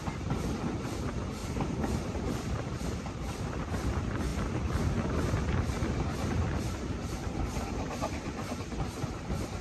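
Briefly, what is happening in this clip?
BR Standard Class 4MT No. 75078, a two-cylinder 4-6-0 steam locomotive, working hard up a steep gradient, heard from a carriage window: a steady, even rhythm of exhaust beats over the rumble and clatter of the coach wheels on the rails.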